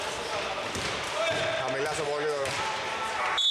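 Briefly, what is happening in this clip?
A basketball bouncing on an indoor court during play, over players' voices calling out.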